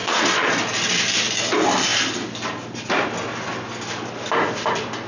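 Heavy rusty sheet-metal hood being handled and stood up on the shop floor: metal scraping and rattling, broken by several sharp clanks, the loudest just after the start.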